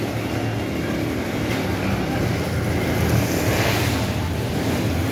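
A small car driving through a flooded street, its tyres hissing through the standing water, loudest about three and a half seconds in as it passes, over a steady low rumble of traffic.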